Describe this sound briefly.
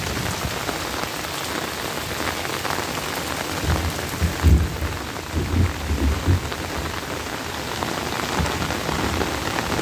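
Rain falling steadily on leaves and waterlogged ground, a continuous hiss.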